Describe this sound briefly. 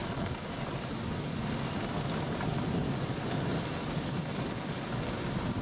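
Hurricane-force wind blowing hard and steadily past a truck's partly open window and buffeting the microphone, with a faint high whistle wavering above it.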